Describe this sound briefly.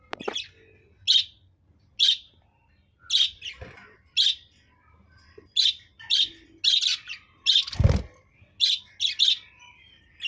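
Pet budgerigars chirping in their cage.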